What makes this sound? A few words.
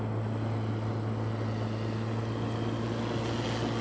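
propeller airplane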